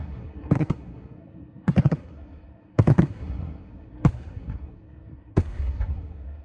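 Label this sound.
fireworks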